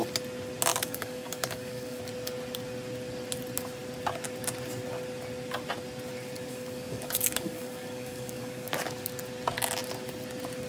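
Photocards being handled and slid into clear plastic binder sleeves: scattered soft clicks, taps and crinkles of card against plastic. A steady hum runs underneath.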